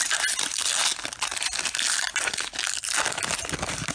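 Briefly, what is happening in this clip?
Foil wrapper of a Panini Contenders football card pack being torn open and crinkled by hand.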